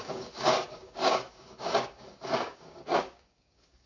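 Snow crunching in five even strokes, about one every two-thirds of a second, stopping a little over three seconds in.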